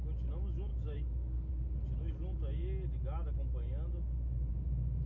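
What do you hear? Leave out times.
Steady low drone of a vehicle's engine and road noise heard from inside the cab while cruising on a highway, with a constant hum.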